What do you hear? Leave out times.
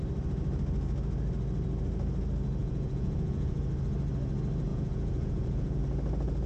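Helicopter in flight, its engine and rotor making a steady, loud drone with a strong low hum.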